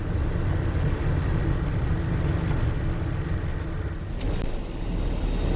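Steady, loud vehicle rumble. About four seconds in there are faint clicks and the rumble turns deeper.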